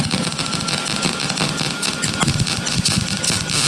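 MIG welding arc on thin sheet steel, crackling and popping irregularly because the wire speed is set too fast for the heat setting. Near the end it evens out into a steadier sizzle as the wire speed is turned down.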